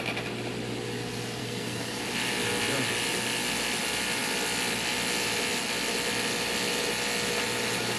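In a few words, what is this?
espresso machine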